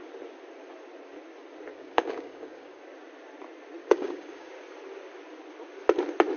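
Fireworks bursting with sharp bangs: one about one and a half seconds in, another about three and a half seconds in, then a quick run of five near the end.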